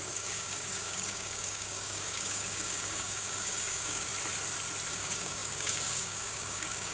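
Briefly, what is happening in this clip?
Kitchen scissors snip through a blue swimmer crab's shell a few times.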